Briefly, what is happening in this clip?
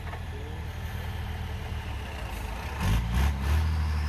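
Off-road trial truck's engine revving up and down again and again as it works through deep mud, with a few short sharp bangs in between.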